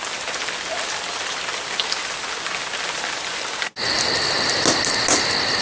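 Steady rain falling for about four seconds. After a brief break, a wood fire burns in a stove, giving several sharp crackling pops, with a steady high tone behind it.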